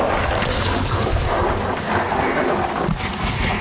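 Rumbling, rustling handling noise on the camera's microphone as the person carrying it crawls and scrambles over wet cave rock, with scuffs of hands and clothing against stone.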